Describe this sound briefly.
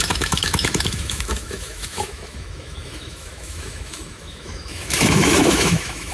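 A dog pushing through woodland undergrowth.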